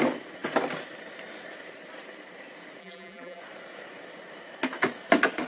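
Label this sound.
stove igniter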